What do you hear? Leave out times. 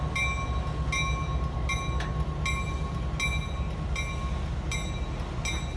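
Ex-Southern Pacific EMD SW900 diesel switcher No. 1195 rumbling low as it moves slowly.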